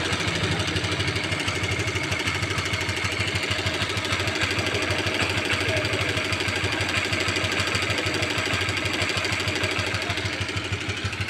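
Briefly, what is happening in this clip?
Honda CB150R's single-cylinder engine idling with a rough rattle from the cylinder head, which the mechanic thinks sounds like a stretched, slack cam chain or a failed cam chain tensioner.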